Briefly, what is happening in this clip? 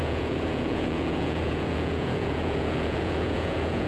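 Cessna 152's four-cylinder Lycoming engine and propeller droning steadily in flight, an even hum with a steady low tone.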